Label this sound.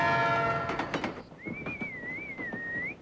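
train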